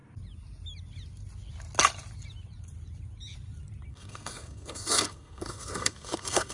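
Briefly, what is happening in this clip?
Dry wooden sticks clattering and knocking against each other and against the hearth stones as they are dropped and laid for a fire.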